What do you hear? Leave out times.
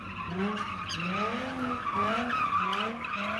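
A car doing donuts.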